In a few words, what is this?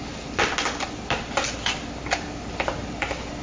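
pump bottle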